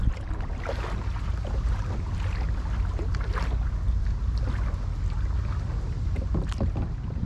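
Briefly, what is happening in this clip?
Kayak paddle dipping and splashing in lake water stroke after stroke, with wind rumbling on the microphone.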